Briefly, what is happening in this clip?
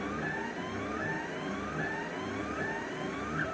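XYZprinting da Vinci 1.0 Pro 3D printer running a print.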